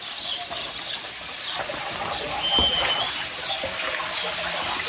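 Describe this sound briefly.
Small birds chirping repeatedly over the steady trickle of a tiered garden fountain.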